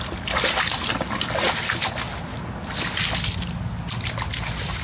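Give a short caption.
A young Doberman pawing and digging in a shallow mud puddle.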